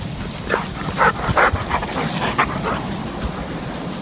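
Heavily pregnant Weimaraner panting: a quick, irregular run of about half a dozen short breaths in the first half of the clip, then quieter.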